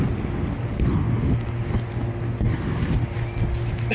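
Wind buffeting the microphone with a steady low hum, broken by a few faint knocks.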